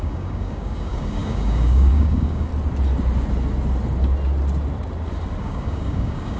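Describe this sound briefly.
A 2022 Mazda 6's 2.5-litre four-cylinder engine running and revving as its front wheels spin and churn through deep snow.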